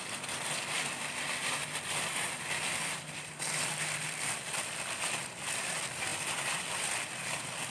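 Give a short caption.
Thin clear plastic disposable gloves crinkling and rustling as they are pulled on and worked over the hands, a quick run of small crackles.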